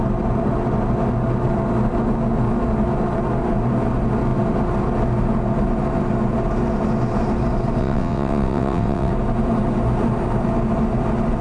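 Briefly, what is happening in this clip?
Bandsaw running with a steady hum as its blade cuts a lathe-turned wooden spatula blank.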